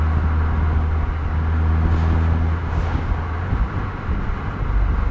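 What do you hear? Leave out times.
A 2012 VW GTI's stock 2.0-litre turbo four-cylinder exhaust, picked up at the rear hatch, pulls away from a stop and accelerates hard through the gears.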